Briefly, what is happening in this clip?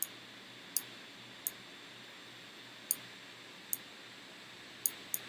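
Computer mouse button clicking, short sharp clicks at irregular intervals, many in quick press-and-release pairs, as brush strokes are dabbed on in Photoshop, over a faint steady hiss.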